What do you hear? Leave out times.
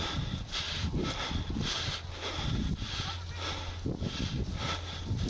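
Rustling and irregular footfalls as someone moves through dry reed grass and across a field.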